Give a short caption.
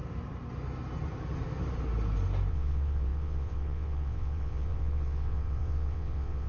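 Dennis Trident double-decker bus heard from its upper deck: the diesel engine's steady low rumble with a loud turbocharger whistle that rises and falls several times as the bus changes speed.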